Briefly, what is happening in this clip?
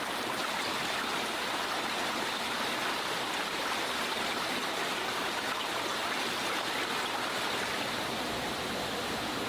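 Rushing stream water: a steady, loud rush with no letup, its tone shifting slightly a couple of times.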